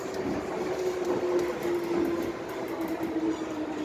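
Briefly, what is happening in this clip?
Hong Kong MTR M-Train electric multiple unit slowing as it pulls into a station. Its traction motors whine, the pitch dropping steadily, over the rumble and clatter of the wheels on the rails.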